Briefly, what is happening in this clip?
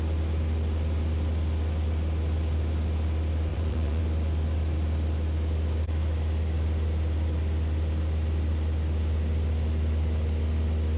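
Single-engine light aircraft's engine and propeller droning steadily in cruise, heard from inside the cabin, with a strong low hum under the drone.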